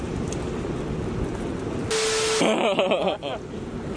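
Steady rush of the spillway's water below the dam, with wind on the microphone. About two seconds in comes a short burst of hiss with a steady hum, then a man's voice briefly in wordless exclamation.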